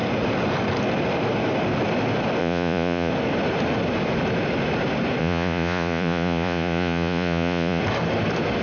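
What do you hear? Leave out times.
Turboprop airliner landing, heard inside the cabin: steady engine and propeller noise as the plane touches down and rolls along an unpaved dirt runway.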